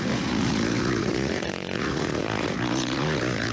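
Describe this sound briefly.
Several motocross bike engines revving hard and easing off over and over as the bikes race past, their pitch rising and falling and overlapping.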